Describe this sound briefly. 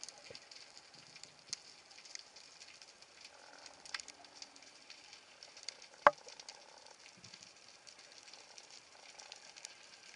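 Underwater crackling of a shallow rocky seabed, heard through a submerged camera.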